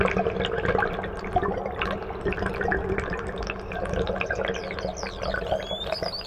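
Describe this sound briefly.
Water running and bubbling, like a stream.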